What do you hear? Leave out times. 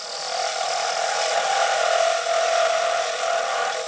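Delta DP220 drill press driving a 1-inch hole saw through a thin metal disc.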